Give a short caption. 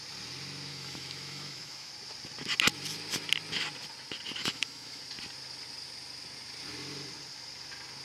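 Lifted Suzuki Samurai crawling over rocks.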